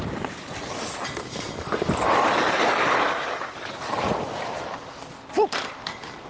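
Skis scraping and sliding over packed snow, swelling about two seconds in, with two sharp knocks near the end.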